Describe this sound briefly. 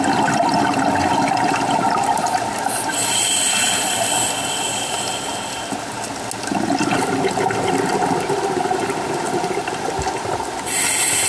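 Scuba diver breathing underwater through a regulator.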